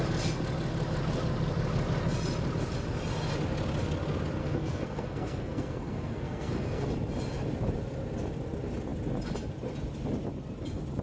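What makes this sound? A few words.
diesel locomotive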